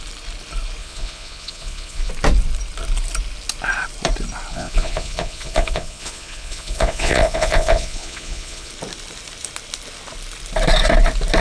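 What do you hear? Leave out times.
Yakitori chicken pieces sizzling in hot olive oil and garlic in a cast-iron skillet.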